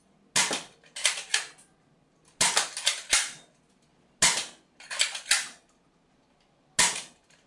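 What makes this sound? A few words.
toy dart blaster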